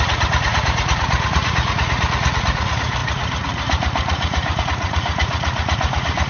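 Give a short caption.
Single-cylinder diesel engine of a công nông farm vehicle running with a fast, even firing pulse, under load as the vehicle drives out of mud.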